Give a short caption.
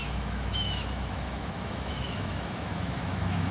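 Wild birds calling and chirping over a steady low background rumble.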